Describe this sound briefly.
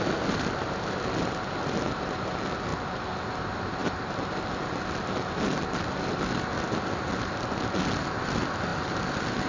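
Wind rushing over the onboard camera's microphone on a Bixler 2 foam RC plane in flight, with the steady whine of its electric pusher motor and propeller.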